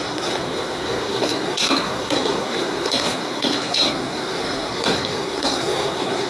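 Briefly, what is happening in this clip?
A steel slotted spoon clinks and scrapes irregularly against a perforated steel frying basket as cashew pieces are stirred in oil on low heat, over a faint frying sizzle.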